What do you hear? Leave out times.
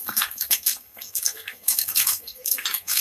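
Egg frying in oil on a hot tawa, sizzling with irregular crackles and pops.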